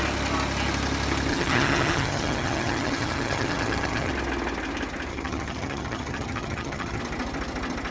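Ford 2000 tractor engine running, its speed dropping about two seconds in and settling to an even idle.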